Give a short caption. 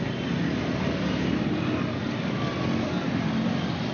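Street ambience: steady road traffic of motorcycles, cars and buses, with people's voices in the background.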